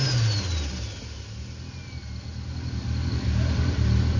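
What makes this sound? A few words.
car engine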